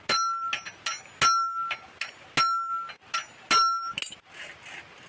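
Steel hammer driving a new cotter pin into a bicycle's pedal crank: four heavy metallic strikes about a second apart, each leaving a short ring, with lighter taps between. The blows stop about four seconds in.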